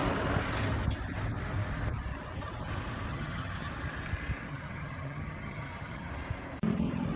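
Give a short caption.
Concrete paver blocks knocking and clacking against each other as they are set by hand into sand.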